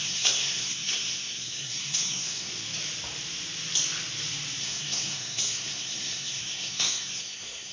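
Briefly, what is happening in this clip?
Vegetables frying in oil in a metal pan, sizzling steadily, while a steel spatula stirs them and now and then knocks or scrapes against the pan with a sharp click.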